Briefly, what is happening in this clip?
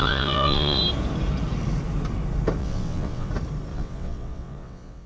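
Ambulance siren sounding in rising and falling sweeps, heard from inside a moving car over a steady road rumble.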